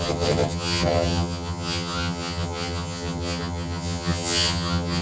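Small DC gear motors of a four-wheel Arduino robot car running as it drives over carpet, with scraping and rubbing noise and a short hiss about four and a half seconds in.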